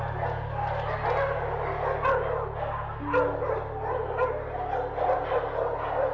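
Several dogs barking and yipping over one another in short, frequent barks, over a steady low hum.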